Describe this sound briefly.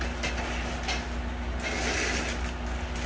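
Plastic bags rustling and crinkling in a few short bouts as bagged parts are lifted out of a cardboard box, over a steady low hum.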